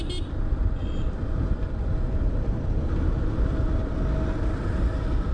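Wind buffeting the microphone of a moving motorcycle, a dense low rumble over the motorcycle's engine running steadily with a faint constant tone. A couple of brief high-pitched chirps near the start.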